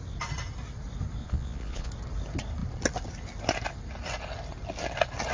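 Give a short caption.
Sharp clicks and crunches of a spoon against a plastic food bowl on gravel.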